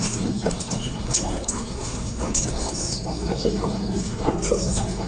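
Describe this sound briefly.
Close-up eating sounds: chewing and lip smacking on rice and curry, with scattered wet clicks.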